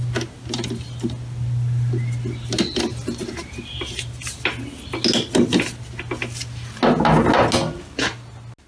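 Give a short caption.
A stainless steel rod is fitted into a metal lathe's three-jaw chuck and the chuck is tightened with its key, making scattered clicks and knocks over a low steady hum.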